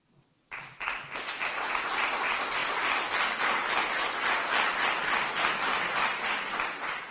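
Audience applauding: many hands clapping, starting suddenly about half a second in, holding steady and dying away at the end.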